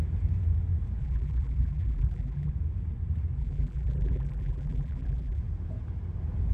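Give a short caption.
Steady low rumble of a moving road vehicle heard from inside its cabin: engine and tyre noise on the road.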